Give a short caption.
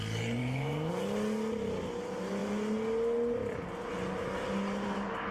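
BMW F30 335i's turbocharged N55 inline-six, running a catless downpipe, resonator delete and stock muffler: the car rolls up and idles steadily.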